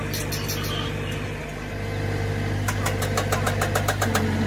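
A steady machine hum, with a few sharp clicks near the start and a quick run of about a dozen sharp taps, about eight a second, around three seconds in.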